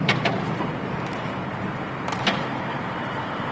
Strada Ștefan Baciu, Brașov, Romania - Winter construction works - Crane
As it was a very mild (even worryingly warm) winter, construction works on new apartment blocks restarted already. Here you can hear a crane being loaded. Not a very crowded soundscape, some cars passing by. Recorded with Zoom H2n, surround mode.
România